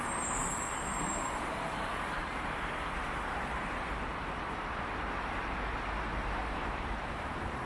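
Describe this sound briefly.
City street traffic.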